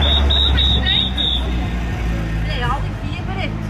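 Several people talking in the background over a low steady hum, which fades after about a second and a half; a run of five short high beeps sounds during the same stretch.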